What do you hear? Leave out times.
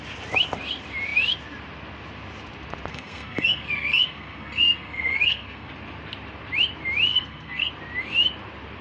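Grey cockatiel chirping: short, sharp calls that rise in pitch, in quick clusters of two to four with pauses between.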